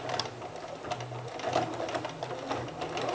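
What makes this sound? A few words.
sewing machine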